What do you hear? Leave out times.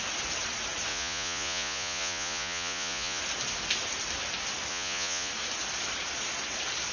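Steady rain falling: an even hiss with scattered individual drops ticking.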